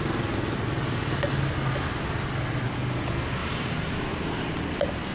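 Street traffic, with a vehicle engine running steadily close by. Two sharp clicks cut through it, a small one about a second in and a louder one about four and a half seconds in.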